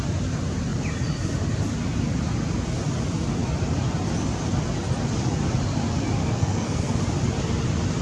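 Steady low rumbling outdoor noise, even throughout, with a few faint, brief high-pitched chirps over it.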